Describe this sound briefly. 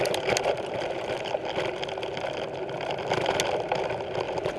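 Mountain bike rolling along a dirt trail: a steady mechanical buzz runs throughout.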